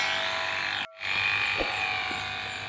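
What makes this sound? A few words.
spray gun pump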